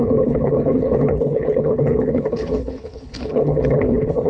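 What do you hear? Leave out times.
Foiling Mach2 Moth dinghy at speed: a steady multi-pitched hum from the hydrofoils over a rush of wind and water.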